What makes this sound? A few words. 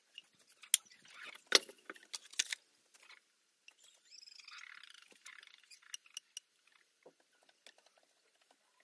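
marking tools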